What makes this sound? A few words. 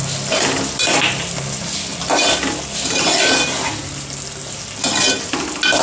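stirring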